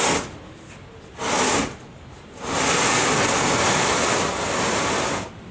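A mosquito net being slid along its ceiling rail, with the runners hissing along the track and the net fabric rustling, in three pulls: one about a second long at the start, a short one around a second in, and a longer one of about three seconds.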